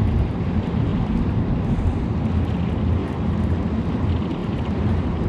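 Wind buffeting the microphone: a steady low rumble with an even hiss above it and no clear pitch.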